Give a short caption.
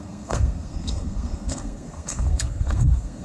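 A walker's footsteps on a gravel and dirt trail: faint, irregular ticks and soft low thuds.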